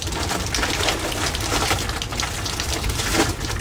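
Rain pattering during a thunderstorm, with many irregular drops ticking close by over a steady hiss.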